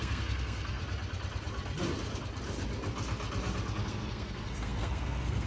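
Motorcycle engine running steadily at idle, a low even pulsing rumble.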